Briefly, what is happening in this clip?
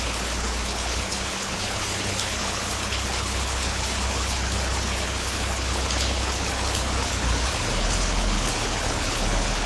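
Steady rain falling, an even hiss with scattered drips, over a low, uneven rumble.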